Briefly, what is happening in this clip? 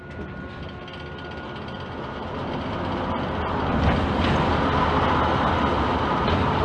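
Ship-to-shore container crane running as its spreader is lowered into a ship's hold, heard from the operator's cab.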